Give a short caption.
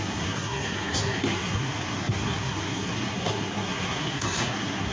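Steady background hum with a few short, sharp clicks and knocks scattered through it, from the metal fruit press and its fruit being handled.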